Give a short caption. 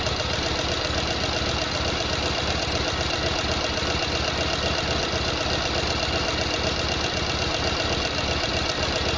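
Industrial sewing machine running continuously at a steady speed: a fast, even mechanical chatter with a steady high whine over it.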